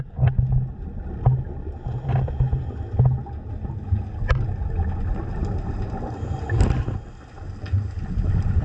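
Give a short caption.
Underwater sound through an action camera's housing during a diver's slow ascent: a steady muffled low rumble, with frequent sharp clicks and pops throughout.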